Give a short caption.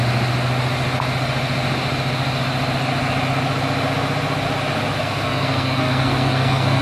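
Class 55 Deltic diesel locomotive, with twin Napier Deltic two-stroke engines, running steadily out of sight as its train of Mark 2 coaches moves past.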